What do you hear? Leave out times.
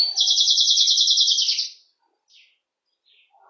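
Domestic canary (canário belga) singing.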